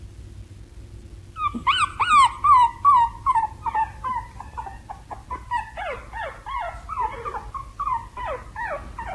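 Shih Tzu puppy whimpering: a quick string of short, high, falling whines, several a second, starting about two seconds in.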